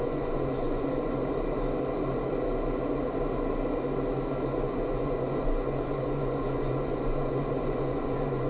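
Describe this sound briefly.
Indoor skydiving wind tunnel running: the high-speed airflow rushing steadily through the flight chamber, with a constant hum from the tunnel's fans.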